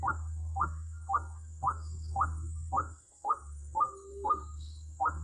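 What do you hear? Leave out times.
White-breasted waterhen calling.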